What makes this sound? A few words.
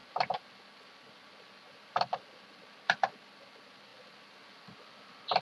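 computer mouse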